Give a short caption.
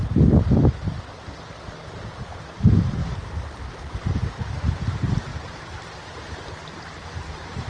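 Shallow mountain river rushing steadily over a stony riffle, with a few low rumbles on the microphone.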